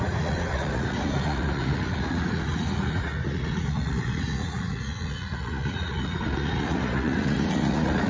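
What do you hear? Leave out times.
Freight cars of a mixed manifest train rolling past close by: steel wheels on rail make a loud, continuous rumble with a steady high ring above it.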